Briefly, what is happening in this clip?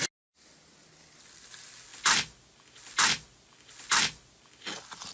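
Hands squeezing a fluffy slime with a dense crinkly crackle.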